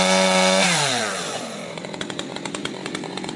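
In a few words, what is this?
chainsaw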